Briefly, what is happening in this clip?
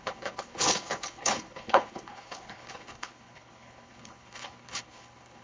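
Clicks and knocks of a tub vacuum's plastic housing, wires and clips being handled during teardown.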